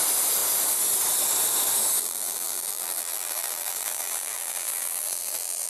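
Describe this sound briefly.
Dry ice blasting gun firing a continuous jet of compressed air and dry ice pellets into the lug-nut holes of an alloy wheel.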